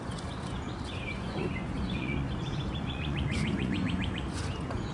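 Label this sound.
power window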